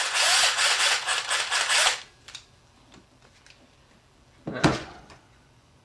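Makita cordless drill fitted with a 1/8-inch bit, run for about two seconds with a rough clattering sound, then set down on the table with one thump near the end.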